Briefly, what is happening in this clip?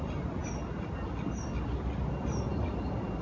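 Motorised dish rotator turning a mesh satellite dish.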